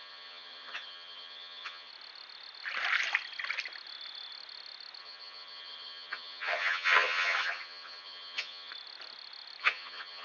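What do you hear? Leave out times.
A steady, high, finely pulsing insect chorus.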